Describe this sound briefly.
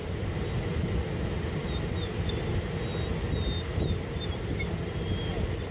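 Steady low rumble inside a parked van's cabin, with a few faint, short high whines from the dog waiting on the seat.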